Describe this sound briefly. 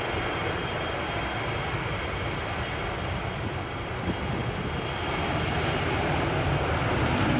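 Boeing 737-300's CFM56 turbofan engines at takeoff power during the takeoff roll.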